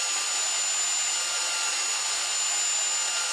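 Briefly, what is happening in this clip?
Electric drill clamped to a workbench, driving a wire wheel brush at a steady speed with a constant high whine. A coin's edge is held against the spinning wire bristles to brush off the burr.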